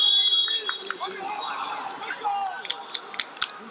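A referee's whistle blows one steady, piercing blast of under a second, then shouting voices carry on, broken by a few sharp smacks near the end.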